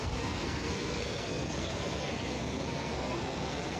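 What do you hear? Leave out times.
Steady rush of water spraying and splashing from the fountains of a waterpark splash-pad play structure.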